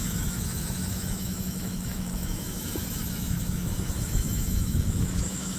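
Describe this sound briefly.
Small boat's engine running steadily under way, a low, even hum, with a faint high-pitched whine above it.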